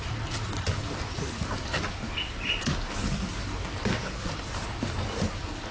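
Large cardboard box being opened and handled: scattered, irregular knocks and clicks, the sharpest about three and a half and five and a half seconds in, with two short high chirps about two seconds in.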